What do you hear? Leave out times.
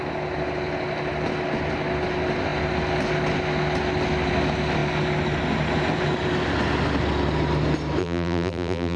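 Diesel-hydraulic locomotive approaching, its engine growing steadily louder, with a steady whine over a low hum.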